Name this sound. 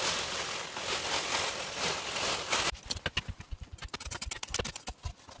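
digging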